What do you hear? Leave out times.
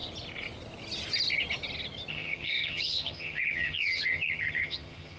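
A chorus of several songbirds chirping and singing at once: many short, high calls and trills overlapping, with a few brief lulls.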